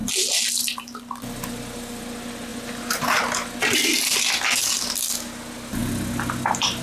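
A car tyre rolling slowly over objects and crushing them, over the steady hum of the idling engine. A short crunch of a wrapped lollipop comes about half a second in. Around the middle there is a longer, louder run of cracking and splintering as a piggy bank breaks apart under the wheel.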